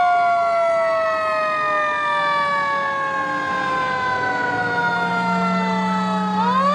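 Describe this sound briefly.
Several fire-engine sirens wailing over one another.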